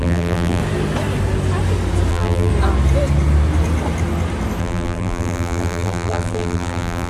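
Street traffic: a passing motor vehicle's engine rumble swells to its loudest about three and a half seconds in, then fades, with scattered chatter from people walking by.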